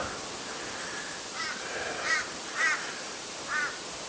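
A bird calling faintly in four short calls spread across a few seconds, over a steady outdoor background.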